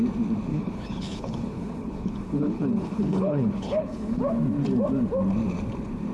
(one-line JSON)
{"title": "East Lighthouse, Battery Parade, Whitby, UK - drainage runnel ...", "date": "2019-12-28 10:25:00", "description": "drainage runnel ... small gap in brickwork to allow rainwater run off ... purple panda lavs clipped to sandwich box to LS 14 ... bird calls ... oystercatcher ... herring gull ... redshank ... turnstone ... background noise ... footfall ... voices ...", "latitude": "54.49", "longitude": "-0.61", "timezone": "Europe/London"}